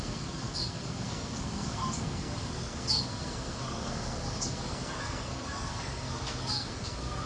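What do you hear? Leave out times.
Outdoor ambience picked up by a wireless lavalier mic in stereo mode under a fur windscreen.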